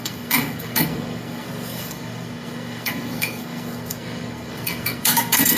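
Light metallic clinks and taps of hand tools against rear brake caliper parts: a few single clinks, then a quick cluster of them near the end. A steady low hum runs underneath.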